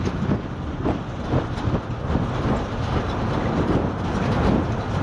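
Recovery vehicle on the move: steady road and engine noise with irregular rattling and knocking from the body and its load.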